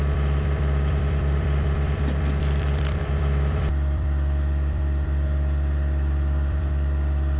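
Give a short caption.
An engine running steadily at an even speed, a loud low hum. It cuts in and out abruptly.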